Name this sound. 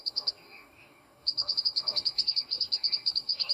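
animal chirping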